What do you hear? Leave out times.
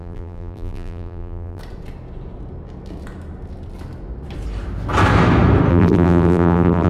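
Scattered light clicks and knocks over a low hum.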